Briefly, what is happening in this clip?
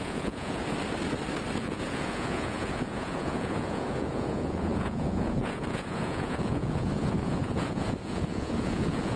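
Wind rushing and buffeting over the microphone of a moving Ducati Multistrada, with the motorcycle's V-twin engine running underneath.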